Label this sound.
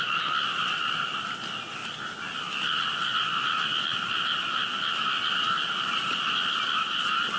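frog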